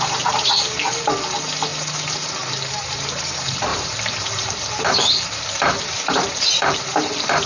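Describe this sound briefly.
Ground bok-flower paste sizzling in a frying pan as it dries out, nearly done, with a wooden spatula scraping and tapping against the pan again and again.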